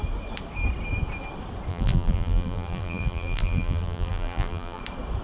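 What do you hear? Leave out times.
Wind buffeting the microphone.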